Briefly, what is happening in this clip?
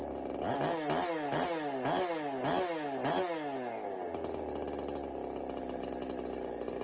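Ported Neotec NH872 two-stroke chainsaw, newly assembled and just started, idling while its throttle is blipped in quick rev-ups.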